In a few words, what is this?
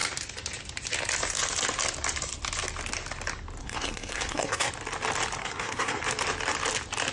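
crackers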